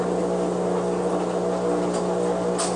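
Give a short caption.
Front-loading washing machine running, a steady motor hum with laundry turning in the drum. A few short sharp knocks sound over it.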